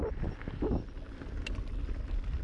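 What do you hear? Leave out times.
Wind buffeting a helmet or chest-mounted action-camera microphone during a fast mountain-bike ride, a steady rumbling rush with the noise of tyres on the trail and a few sharp knocks from the bike.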